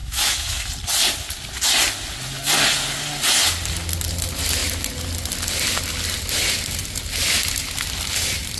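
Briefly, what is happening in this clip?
Pile of dry autumn leaves burning, crackling with many small snaps over a low steady rumble.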